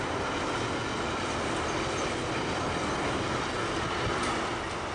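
Intermodal freight train of wagons carrying semi-trailers rolling past at close range, a steady rumble and clatter of wheels on the rails.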